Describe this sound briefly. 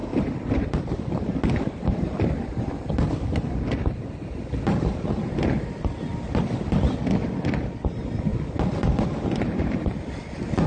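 Aerial fireworks display: shells bursting in quick, irregular succession, with many sharp bangs over a continuous low rumble.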